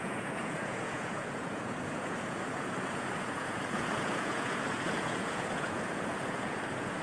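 Swollen river in flash flood, its fast current rushing steadily.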